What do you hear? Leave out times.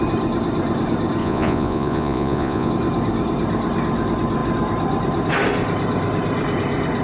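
Nankai 6300 series commuter train standing at the platform, its onboard equipment giving a steady mechanical hum with a faint steady tone.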